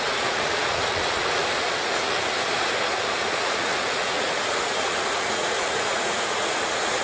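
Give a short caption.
Waterfall pouring over rocks into a pool: a steady, unbroken rush of falling water.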